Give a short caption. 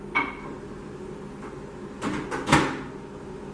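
Microwave oven: a couple of knocks.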